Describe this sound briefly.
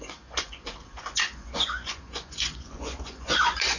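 Eating sounds from a bowl of spaghetti in chueotang (loach soup): chewing with many small, wet mouth clicks.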